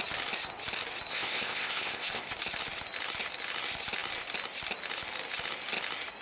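Many camera shutters clicking at once in a dense, continuous rattle of clicks, thinning out near the end.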